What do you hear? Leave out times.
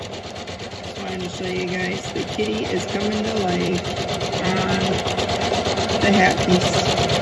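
Janome MC550E embroidery machine stitching out a fill design on fleece: a fast, steady needle clatter.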